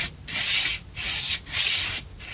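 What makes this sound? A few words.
paintbrush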